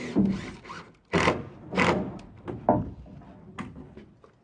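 Several short rasping bursts of tool work on framing lumber in the first three seconds, then only faint scattered clicks.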